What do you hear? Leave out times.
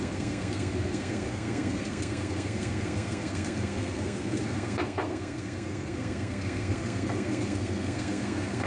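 A steady low hum of kitchen background noise, with a few light clinks as sauce bottles are handled over a ceramic bowl.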